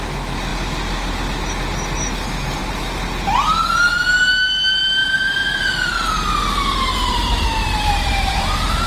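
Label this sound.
siren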